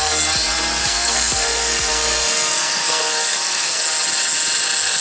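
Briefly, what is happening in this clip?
Electric jigsaw sawing steadily through 18 mm plywood.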